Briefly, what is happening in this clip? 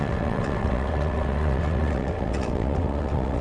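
Inside a Scania OmniCity bus under way: the diesel engine drones low, its note changing several times as the bus pulls away and slows, over road noise.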